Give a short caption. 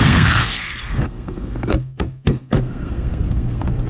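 Hammer striking copper rivets to set them in a leather axe sheath.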